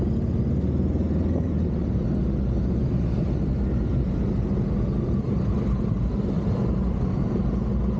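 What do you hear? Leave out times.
Honda Africa Twin CRF1100's 1084 cc parallel-twin engine running continuously as the bike is ridden round a dirt track, with small rises and falls in revs.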